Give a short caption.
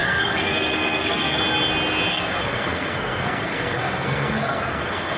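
Dense city road traffic heard from above: a steady rush of engines and tyres.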